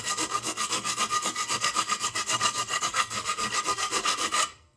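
Hand file rasping with quick back-and-forth strokes at the edge of a freshly drilled hole in a Presto pot's housing, clearing the part of the hole the drill left uncut. The scraping stops abruptly near the end.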